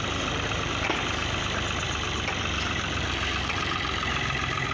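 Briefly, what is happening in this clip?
Ghazi farm tractor's diesel engine running steadily under heavy load, pulling a trolley heaped with soil through mud.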